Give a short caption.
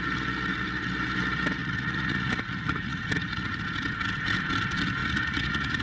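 Rolls-Royce Griffon Mk58 36.7-litre V12 aero engine running and driving its propeller, with the throttle worked up and down.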